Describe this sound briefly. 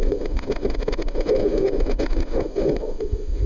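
Water heard through the microphone of a waterproof Kodak Playsport Z5 camera held at and below the surface: a muffled, low rumbling and gurgling of water moving against the camera, with a few sharp knocks.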